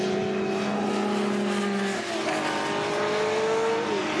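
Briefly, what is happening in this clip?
Historic GT and touring race car engines running at speed on a circuit, loud throughout.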